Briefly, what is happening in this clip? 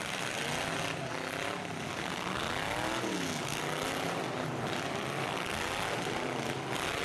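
Engines of full-size demolition derby pickup trucks revving up and down as the trucks push and ram each other, several engines at once rising and falling in pitch, with sudden bangs of metal hitting metal now and then.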